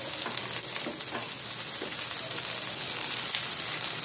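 Thin rava dosa batter frying on a hot tawa with oil spooned over it: a steady sizzling hiss with faint scattered crackles.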